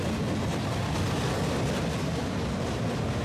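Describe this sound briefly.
Railroad flatcars of a maintenance-of-way rail train, loaded with long steel rail, rolling past close by: a steady rumble of steel wheels on the track with faint clicking.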